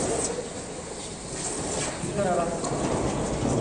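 Wind buffeting the microphone, a rough low rumble, with faint voices behind it.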